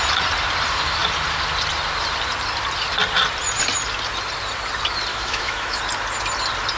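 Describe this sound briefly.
Outdoor forest ambience: a steady hiss of background noise with faint, high, short chirps from small birds now and then, and a few sharp clicks.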